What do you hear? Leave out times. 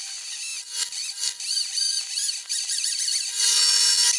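Mini lathe running with a steady high machine whine while cutting an aluminium disc.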